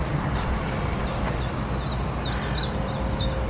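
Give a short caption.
Outdoor ambience: a steady low rumble with many faint high chirps throughout, and three short louder knocks.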